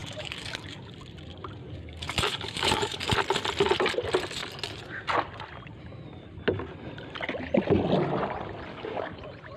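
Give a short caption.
Paddle strokes in the water beside a wooden dugout canoe.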